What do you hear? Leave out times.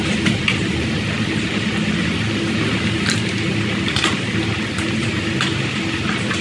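Pork bone and vegetable soup boiling in a large pot: a steady bubbling with scattered small pops.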